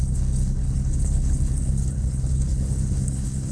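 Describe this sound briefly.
Rotax 582 two-stroke twin engine of a Chinook Plus 2 ultralight idling steadily.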